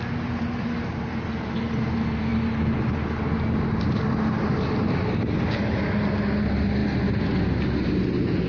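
Road traffic running steadily, with the low hum of a vehicle engine under it; it grows a little louder about halfway through.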